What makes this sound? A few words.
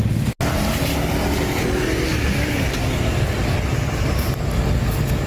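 traffic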